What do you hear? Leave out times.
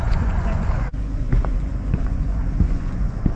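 Outdoor walking ambience: a steady low rumble of wind on the camera microphone, with footsteps and faint voices in the background.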